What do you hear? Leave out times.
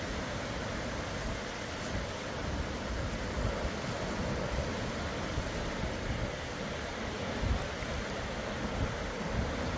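Steady wind rumbling on the microphone over the continuous wash of surf breaking on the beach.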